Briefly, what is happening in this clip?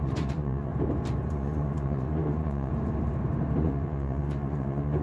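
Interior of a diesel passenger train running at speed: a steady engine drone and rumble of the carriage, with irregular clicks and knocks from the wheels on the track.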